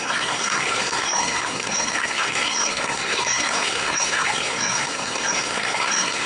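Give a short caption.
A small hillside stream trickling and splashing over stones in a shallow channel, a steady, even trickle.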